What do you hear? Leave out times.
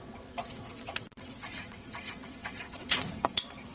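Hydraulic cutter working at a chain-link fence: scattered sharp clicks and snaps over a steady low hum.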